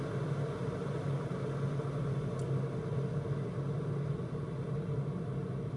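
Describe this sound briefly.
Electric kettle heating freshly added cold water just after being switched on.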